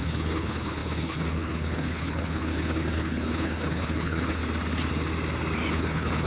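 Steady low drone of an aircraft flying overhead, holding an even pitch throughout.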